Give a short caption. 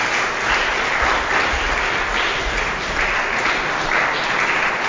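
Audience applauding steadily for the whole stretch, a dense, even patter of many hands clapping.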